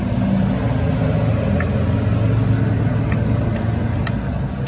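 A cat chewing and lapping wet pate off a plate, a run of small wet clicks and smacks, over a steady low hum.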